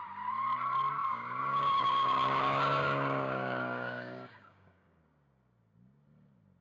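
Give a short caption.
Nissan S14 drifting: its engine revs up.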